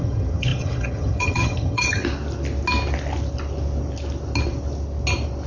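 Chopsticks and a metal spoon clinking against a ceramic noodle bowl while eating: about seven short, sharp clinks with a brief ring, bunched in the first three seconds with two more later, the loudest about two seconds in.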